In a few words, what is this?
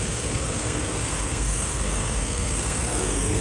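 background noise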